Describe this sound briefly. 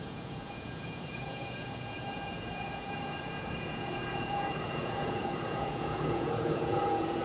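Kintetsu commuter electric train running along the platform track.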